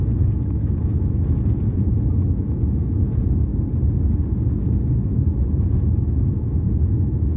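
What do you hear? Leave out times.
Airliner cabin noise during the landing rollout of a Boeing 787-9: a loud, steady low rumble of wheels on the runway, airflow over the raised spoilers and the engines.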